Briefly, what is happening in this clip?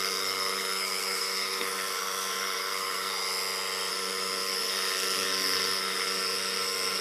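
Air compressor built into a Stanley FatMax PowerIt 1000A jump starter, running with a steady buzzing hum as it inflates a car tyre through a hose on the valve stem.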